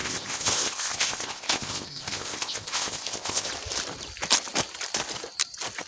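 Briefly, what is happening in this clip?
Footsteps crunching and rustling through dry leaves on open ground, an irregular run of short crackles.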